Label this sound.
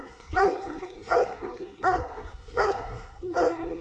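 dog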